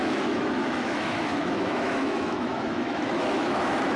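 AV-8B Harrier II's Rolls-Royce Pegasus turbofan jet engine at high power as the jet climbs, a loud, steady jet noise.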